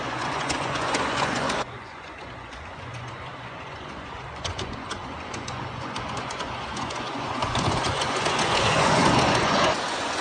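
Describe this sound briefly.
Garden-scale model steam tank locomotive running along the track with its coaches: a steady whir of the electric motor and gears, with the wheels running on the rails.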